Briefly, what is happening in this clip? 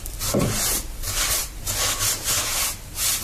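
Soft paint brush sweeping dust and debris across a stair tread.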